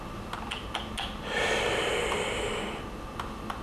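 A few quiet, sharp clicks from working a computer, about four within half a second around half a second in, followed by a soft hiss lasting about a second and a half.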